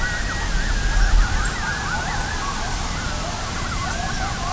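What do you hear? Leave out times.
A pack of coyotes yipping and howling together: many wavering, high-pitched voices overlapping continuously, over a low rumble.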